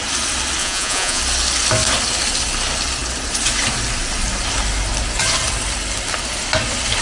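Giant freshwater prawns sizzling in hot oil with garlic and ginger in a stainless steel wok, with about five sharp clinks of a spoon against the pan as the prawns are turned over.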